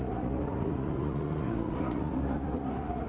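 Dennis Trident double-decker bus running under way, heard from inside the lower saloon: a steady engine rumble with a pitched note that rises and then falls away around the middle.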